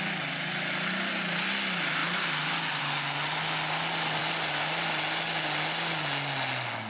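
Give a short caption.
Pulling tractor's engine at full throttle hauling the weight sled.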